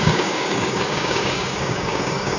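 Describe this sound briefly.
Handheld butane gas torch burning with a steady hiss, its flame playing on sawdust charcoal briquettes to light them.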